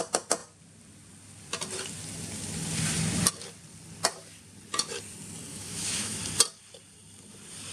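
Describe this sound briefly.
Freshwater eel and basil stir-frying in a metal wok: steady sizzling.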